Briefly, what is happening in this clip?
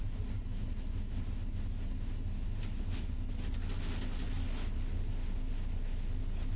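Cab of an EP07 electric locomotive under way: a steady, loud low rumble of the locomotive running along the track.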